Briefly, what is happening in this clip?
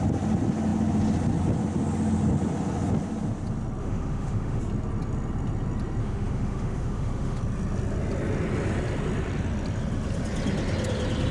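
Truck engine running with road noise, heard inside the cab of a moving truck.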